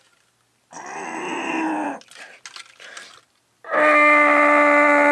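A man groaning through clenched teeth, then letting out a long, loud yell that drops in pitch at the end: cries of pain, his fingers stuck in super glue on a 3D-printed piece.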